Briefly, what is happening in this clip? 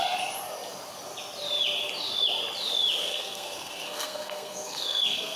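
A bird calling over and over outdoors.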